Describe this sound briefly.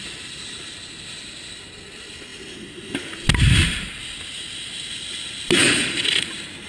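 A 60-tube fireworks battery firing shots one at a time, close up.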